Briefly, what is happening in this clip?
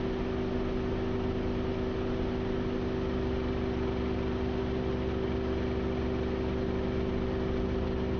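Steady car running noise with a constant low hum.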